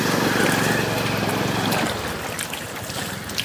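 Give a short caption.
Water trickling and splashing as a fishing net is hauled by hand through shallow floodwater.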